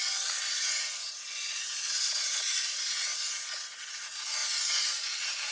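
Coredy R750 robot vacuum running on carpet: a steady hiss of suction and brushes with a faint motor whine. It starts abruptly and dips in level twice before swelling back.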